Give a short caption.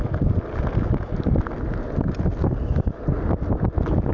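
Wind buffeting the microphone of a 500 W 48 V electric scooter riding over a bumpy dirt path, with many small knocks and rattles as the scooter jolts over the ground.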